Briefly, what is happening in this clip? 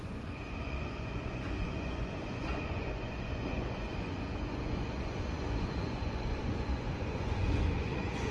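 R160 subway car running between stations, heard from inside the car.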